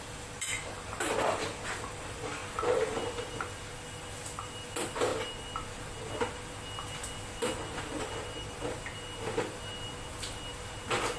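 Kitchenware clinking and knocking: scattered sharp knocks of a plastic bowl and utensils against a cooking pot as chicken feet are tipped into boiling water. A faint steady high tone joins about two and a half seconds in.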